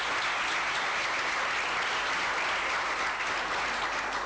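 Audience applauding loudly and steadily, beginning to die away near the end.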